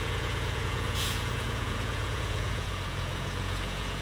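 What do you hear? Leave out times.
Diesel engine of a small dump truck running steadily while its bed tips up to pour out soil.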